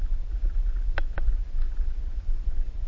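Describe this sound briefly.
Low, gusting rumble of wind on a handheld action camera's microphone, with about seven sharp clicks and knocks scattered through it.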